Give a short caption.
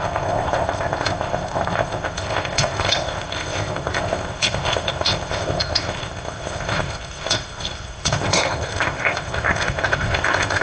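Kitchen cooking sounds.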